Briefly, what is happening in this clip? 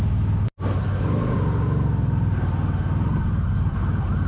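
Honda VFR1200X V4 engine running on the move, over a steady low rumble of wind and road noise, its pitch rising and falling with speed.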